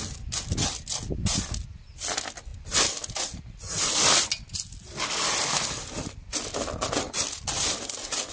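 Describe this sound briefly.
Wet sapphire wash gravel being pushed and spread by hand across a flat sorting surface, the stones scraping and rattling in irregular strokes with short pauses between them.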